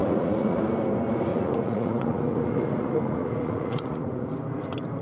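Airbus A320-214 jet airliner climbing out overhead, its twin CFM56 turbofan engines making a steady roar with a faint whine, slowly fading as it moves away. A few light clicks come in the second half.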